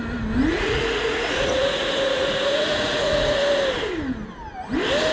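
Electric ducted fan of a small 3D-printed RC jet running up in steps to a steady high whine, throttling back about four seconds in, then quickly run up again near the end. It is being run on the ground to blow snow and water out of the fan duct.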